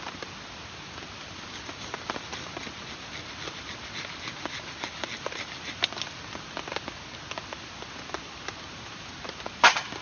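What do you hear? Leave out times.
Steady rain falling on a tarp shelter, with many small drop ticks.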